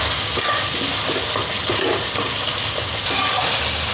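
Tomato and spice masala sizzling in a stainless steel kadai while a metal spoon stirs and scrapes it, with a few sharp clinks of the spoon against the pan. The masala is being fried (bhuna) until the oil separates from it.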